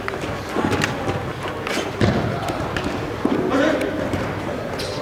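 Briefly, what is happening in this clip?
Players shouting during an indoor five-a-side football game, with repeated sharp thuds of the ball being kicked and striking the boards, echoing in a large hall.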